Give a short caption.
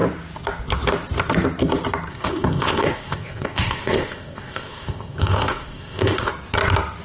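Typing on an LTC NB681 Nimbleback mechanical keyboard fitted with Honey and Milk keycaps.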